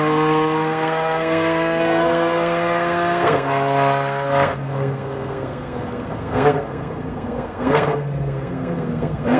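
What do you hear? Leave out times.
BMW M4 GT4 race car's twin-turbo straight-six heard from inside the cockpit at full throttle.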